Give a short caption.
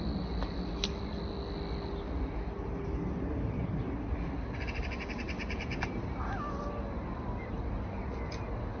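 Wetland ambience: birds calling now and then over a steady low wind rumble, with a thin high whine that comes and goes.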